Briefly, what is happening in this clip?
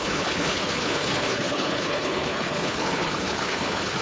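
Steady rushing of the Tama River's mountain-stream water, an even, unbroken roar.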